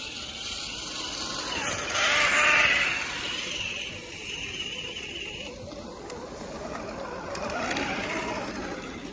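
Electric motor and gearbox of an RC scale crawler truck whining as it ploughs through deep snow, the pitch rising and falling with the throttle. It cuts off abruptly near the end.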